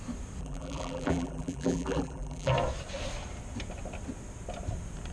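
A wooden board being shifted and rubbed against a miter saw's fence and table, with three sharp knocks of wood on the saw in the first half. The saw motor is not running.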